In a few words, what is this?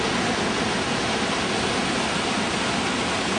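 waterfall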